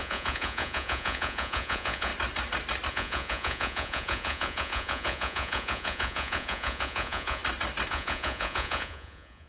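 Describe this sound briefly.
A Nissan SR-series inline-four is turned over on its starter motor with the ignition disabled, so it cranks without firing.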